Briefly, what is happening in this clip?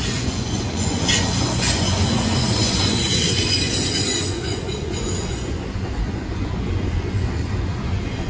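Train rolling past: a steady low rumble of wheels on rail, with thin high-pitched wheel squeals coming and going.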